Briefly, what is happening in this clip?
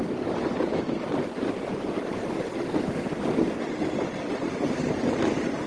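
Wind rushing over the microphone of a moving motor scooter as a steady noise.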